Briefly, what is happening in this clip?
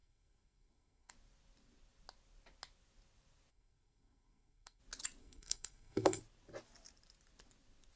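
Lock pick and tension wrench working the standard pin tumblers of a Master Lock No. 3 laminated padlock: scattered faint clicks.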